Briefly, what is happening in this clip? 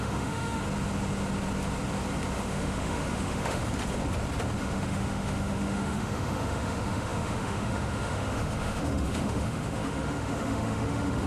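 Inside a moving coach: the Cummins Westport ISX12 G natural-gas engine of a 2016 MCI D4500CT running steadily under way, over road and tyre noise, with a steady high whine. The engine's pitch shifts a little a few times.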